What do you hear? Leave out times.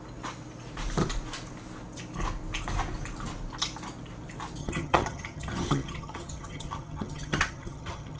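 A person eating close to the microphone.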